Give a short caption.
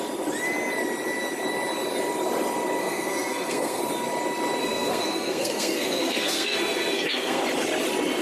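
Articulated boom lift's hydraulic drive running steadily as the boom moves, giving a high steady whine over a hiss. The whine's pitch shifts briefly a few times.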